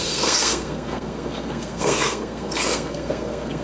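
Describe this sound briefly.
A person slurping hot instant ramen noodles.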